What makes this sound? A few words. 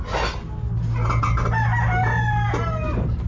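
punching bag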